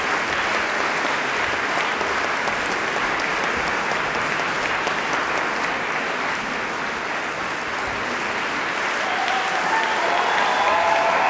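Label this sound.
audience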